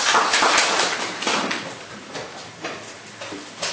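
Audience clapping, dense at first and then thinning to a few scattered claps as it dies away.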